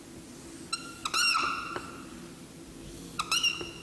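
Felt-tip whiteboard marker squeaking against the board in two short strokes, about a second in and again near the end, in an otherwise quiet room.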